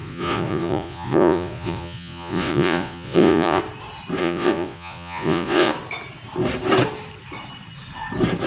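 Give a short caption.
Large kitchen knife slicing raw pork on a cutting board.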